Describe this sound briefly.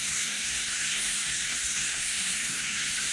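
Steady, even high-pitched hiss of an insect chorus in a summer forest, running without a break.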